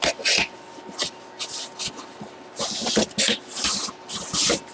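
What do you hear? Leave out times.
Hands opening a small cardboard box and unwrapping a baseball from its wrapping: irregular rustling and crinkling.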